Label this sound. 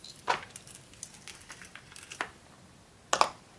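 pop-it toy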